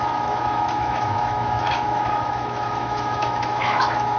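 1 HP Carnivore electric meat grinder running steadily with a constant motor hum while grinding meat, including frozen pieces.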